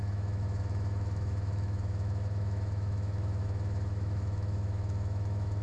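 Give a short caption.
Magni M24 gyroplane's engine and pusher propeller running at takeoff power through the takeoff roll and climb-out, a loud steady hum heard from inside the cockpit.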